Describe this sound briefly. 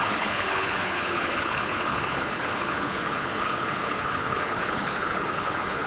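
Aprilia RS125 two-stroke single-cylinder engine held at high revs on a roller dynamometer, its rear wheel driving the roller.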